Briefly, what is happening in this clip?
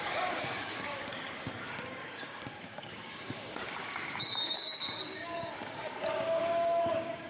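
Basketball game on a hardwood gym floor: the ball dribbling, a couple of brief high sneaker squeaks, and players and spectators calling out across the large hall.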